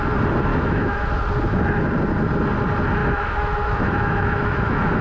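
Steady wind buffeting on the microphone of a camera riding a moving electric fat-tire bike. The mic's windscreen is broken. A faint steady whine runs underneath.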